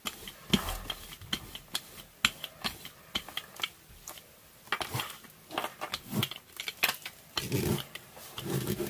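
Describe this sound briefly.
Hand rubbing and pressing paper down onto a gel printing plate to pull a print: scattered light taps and paper rustles.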